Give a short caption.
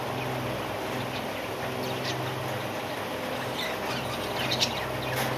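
Budgerigars in an aviary chirping, with short high chirps coming in scattered clusters over a low steady hum.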